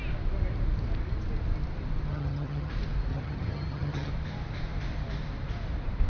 YiJiang Park, Taipei City - Holiday in the Park
Holiday in the Park, Sitting in the park, Traffic Sound, Birds sound, Many people leave to go back to the traditional holiday southern hometown
Please turn up the volume a little. Binaural recordings, Sony PCM D100+ Soundman OKM II
Zhongshan District, Taipei City, Taiwan, 4 April 2014